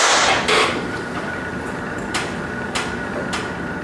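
A sharp hand slap of a high five just after the start, ringing briefly in the room, followed by a softer second slap; a few faint clicks come later.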